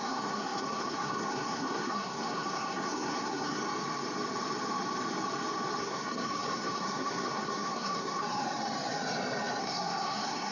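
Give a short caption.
Waste oil burner with a Hago siphon nozzle running steadily: the loud roar and hiss of the air-atomised oil flame.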